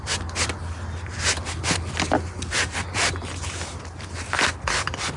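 White cloth rag rubbing along wet seatbelt webbing in irregular wiping strokes, wiping dirt off the soaked belt; the loudest stroke comes about four and a half seconds in.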